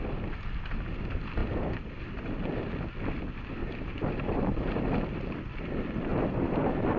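Wind buffeting the microphone of a camera riding on a mountain bike moving along a dirt trail, mixed with the rumble of tyres on the ground. It eases through the middle and builds again near the end.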